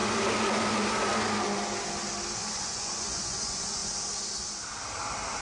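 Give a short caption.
Stainless-steel electric commuter train on the Tokyu Den-en-toshi Line passing through a station without stopping: running noise of wheels on rail with a steady electric hum.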